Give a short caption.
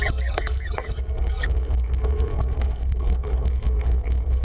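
Mountain bike ridden over a rough, rocky dirt trail, heard through a GoPro on the bike: a steady rumble of wind on the microphone, with sharp rattles and knocks from the bike jolting over the ground.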